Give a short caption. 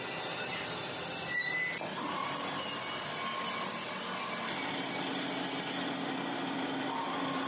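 Overhead gantry crane working, with metal rubbing and scraping and a few sharp clanks.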